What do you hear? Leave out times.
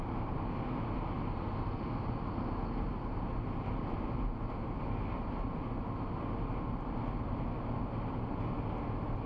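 Steady road and engine noise inside a car cruising at motorway speed, picked up by a dashcam's built-in microphone.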